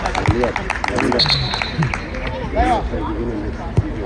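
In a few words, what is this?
clapping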